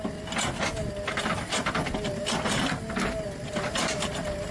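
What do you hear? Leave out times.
JCB 3DX Plus backhoe loader at work.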